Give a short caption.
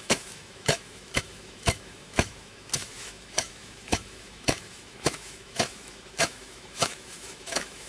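A hoe chopping into grassy soil in repeated strokes, each a sharp thud.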